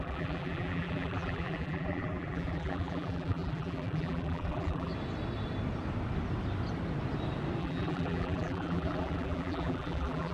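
The two General Electric GE90-115B turbofans of a Boeing 777-300ER, heard at a distance, running at low taxi power as the airliner taxis toward the runway: a steady, even jet noise.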